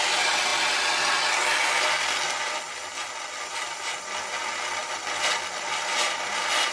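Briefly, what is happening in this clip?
Gas-welding torch hissing steadily as its flame welds a steel radiator pipe joint, with frequent small crackles from the weld.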